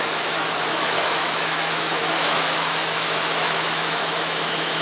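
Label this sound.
metro train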